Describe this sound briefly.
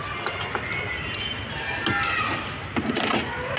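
Scattered clicks and light knocks of plastic bumper trim and metal parts being handled with a screwdriver.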